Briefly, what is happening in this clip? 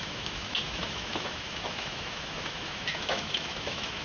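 Steady heavy downpour of rain and hail hissing on leaves and surfaces, with scattered sharp clicks of hailstones striking nearby.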